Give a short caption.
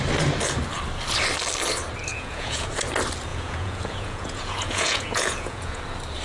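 Two people biting into and slurping juicy watermelon slices: wet, crisp bites and sucking at irregular intervals, a few of them sharp and loud, over a steady low hum.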